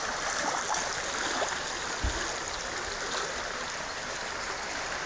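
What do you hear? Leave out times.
Stream water running steadily in a continuous rushing hiss.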